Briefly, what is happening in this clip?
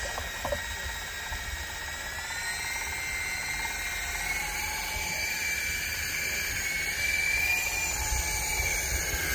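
Small radio-controlled toy helicopter's electric motor and rotors whining in flight, a stack of high tones that waver in pitch.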